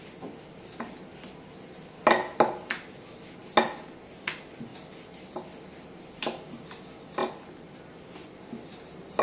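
Wooden rolling pin knocking and clacking against a rolling board while dough is rolled out into thin rounds: about a dozen sharp, irregularly spaced knocks, the loudest a few seconds in.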